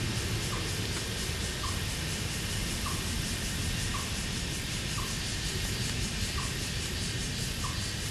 環湖路一段, Daxi Dist., Taoyuan City - Cicada and bird sound
Cicada and bird sound, Traffic sound
Zoom H2nMS+XY
Taoyuan City, Taiwan, 9 August 2017, 18:05